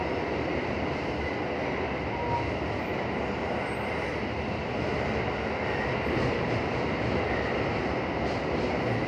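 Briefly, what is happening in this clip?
Steady running noise of a JR West 221 series electric train heard from inside the car: wheels rumbling on the rails, with a faint steady high tone over it, at a speed restricted for a typhoon.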